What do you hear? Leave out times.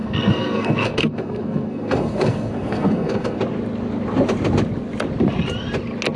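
A boat on open water: a steady low hum, with water sloshing and scattered sharp clicks and knocks.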